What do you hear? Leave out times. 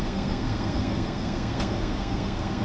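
Boeing 777 cabin noise at a window seat beside its GE90 turbofan engine on approach: a steady, loud drone of engine and airflow, with a few steady hum tones running through it.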